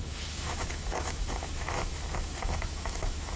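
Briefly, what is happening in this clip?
Fingernails scratching and picking at the scalp through hair, recorded close up.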